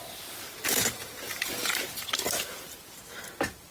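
Die-cast toy models being handled: a few sharp knocks and clicks as they are picked up and put down, the loudest about a second in, with faint rustling in between.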